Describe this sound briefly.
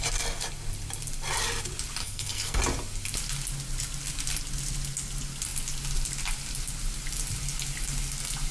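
An egg frying in a pan, sizzling, with frequent small clicks and knocks of utensils and dishes over a steady low hum.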